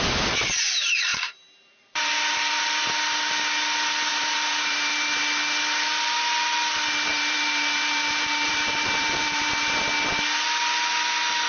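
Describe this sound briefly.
Angle grinder with a sanding disc grinding a thin metal plate back to bare metal, in two long runs.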